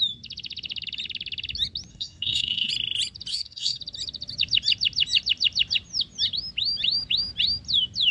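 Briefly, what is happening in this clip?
Sooty-headed bulbul fledglings giving begging calls.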